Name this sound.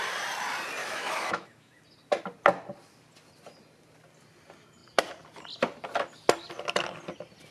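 circular saw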